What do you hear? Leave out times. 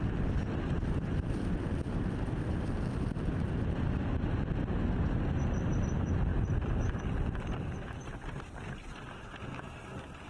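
Silenzio 45 electric scooter riding along a road, with wind rushing over the microphone and road noise.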